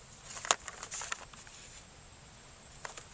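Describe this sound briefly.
Scattered sharp clicks and soft rustles as a small fish is pulled from a shallow pool on a pole rod and taken in hand.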